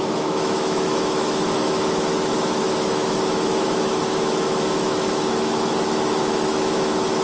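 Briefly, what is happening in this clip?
Cessna light aircraft's piston engine and propeller droning steadily at constant power, the pitch holding level throughout.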